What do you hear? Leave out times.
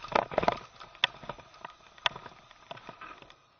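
Mountain bike descending dirt singletrack at speed: tyres rolling and crunching over the trail with wind rushing over the camera, broken by sharp clattering knocks from the bike over bumps.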